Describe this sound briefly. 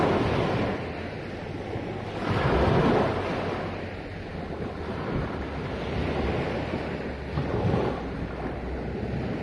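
Small sea waves breaking and washing up a beach.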